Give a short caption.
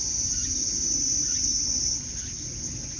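A steady, high-pitched chorus of insects.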